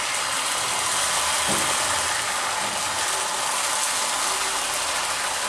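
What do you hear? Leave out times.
Dosa batter sizzling as it is spooned into hot ghee in a nonstick frying pan: a steady hiss.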